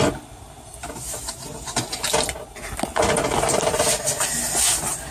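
A ladle scooping gumbo and spooning it into a china bowl: soft scraping with a few light clinks, the sharpest near the end.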